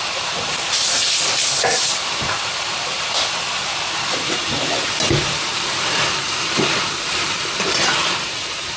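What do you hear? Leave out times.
Fried noodles sizzling in a frying pan, with scattered scrapes and taps of a spatula as they are stirred.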